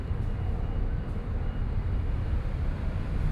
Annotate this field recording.
Community-park, Sitting in the park, Traffic Sound, Motorcycle sound, Binaural recordings, ( Proposal to turn up the volume ), Zoom H4n+ Soundman OKM II